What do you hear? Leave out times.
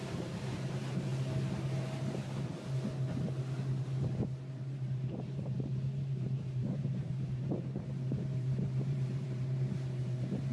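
Suzuki outboard motor running steadily at speed, a constant low hum, with water rushing past the hull and wind on the microphone.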